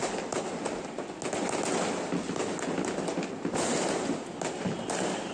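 Fireworks going off in a continuous barrage: many sharp bangs and crackles over a steady noisy wash, with a louder stretch of bursts about three and a half seconds in.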